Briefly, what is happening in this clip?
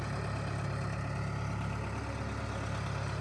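Kubota DC-68G crawler combine harvester's diesel engine running steadily as the machine moves down into the canal.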